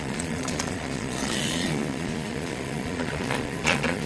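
Ninja Speedi air fryer running, its fan giving a steady hum with a constant low tone. A brief hiss comes about one and a half seconds in, and a single click near the end.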